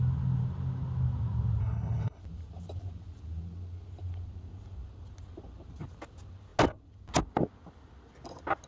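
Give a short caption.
Workshop machine noise.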